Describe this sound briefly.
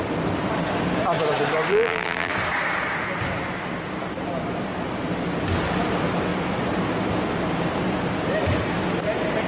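Basketball hall during a free-throw stoppage: a basketball bouncing a few separate times on the hardwood court, with short high sneaker squeaks, over a steady hall hum and voices.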